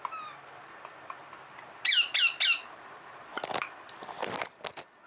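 Indian ringneck parrot giving three harsh squawks in quick succession about two seconds in, followed by several sharp knocks.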